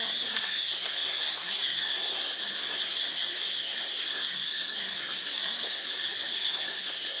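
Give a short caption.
Steady chorus of insects: a continuous high-pitched drone that does not rise or fall, with a few faint clicks.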